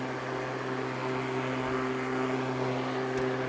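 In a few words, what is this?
lawnmower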